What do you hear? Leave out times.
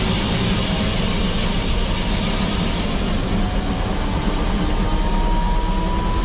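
Airbus H125 (AS350 B3e Esquilo) helicopter running with its Safran Arriel 2D turboshaft at flight power: steady rotor and turbine noise.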